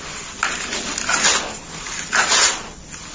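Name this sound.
sand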